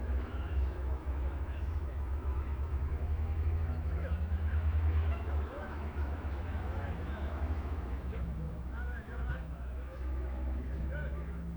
Jacksons Ln, Scarborough, UK - olivers mount road racing 2021 ...
bob smith spring cup ... twins group A practice ... luhd pm-01 mics to zoom h5 ...
22 May, 10:20